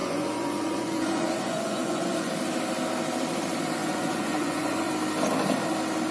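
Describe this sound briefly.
JCB 3DX backhoe loader's diesel engine running steadily under load as the hydraulic backhoe arm digs mud and shifts a concrete pole. A few engine tones come and go as the hydraulics work.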